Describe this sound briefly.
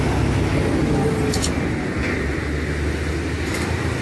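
Road traffic rumbling steadily, swelling as vehicles pass.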